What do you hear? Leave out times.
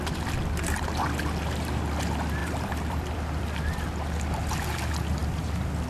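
Shallow seawater splashing and lapping as large stingrays churn the surface around a person's legs, with small irregular splashes over a steady low rumble.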